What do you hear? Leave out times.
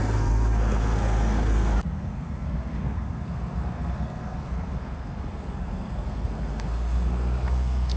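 Chevrolet Corvette Stingray (C8) 6.2-litre V8 at low speed.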